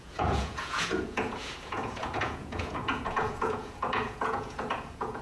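Stanley No. 113 compass plane taking short, quick shaving strokes along the curved edge of a small piece of wood, about two to three strokes a second. A louder knock comes about half a second in.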